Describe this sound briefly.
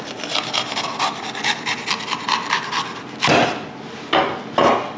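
Kitchen knife cutting a red pepper on a chopping board: scattered cuts and a few sharper knocks on the board.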